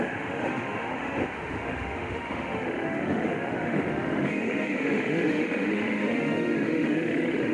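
A pack of motocross bikes revving together on the start line, then launching all at once, the engine noise growing louder about three and a half to four and a half seconds in.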